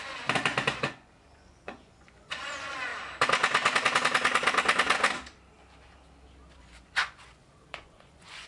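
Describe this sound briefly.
Cordless drill driving screws into a wooden frame in several short bursts.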